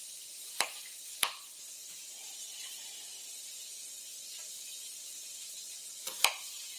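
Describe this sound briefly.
Knife slicing an onion on a cutting board, with four sharp knife strikes on the board, over the steady sizzle of peppers and carrots sautéing in a wok.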